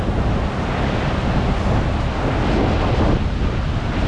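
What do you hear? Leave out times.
Pacific surf breaking and washing among shoreline rocks, a steady rush that swells and eases, with wind buffeting the microphone.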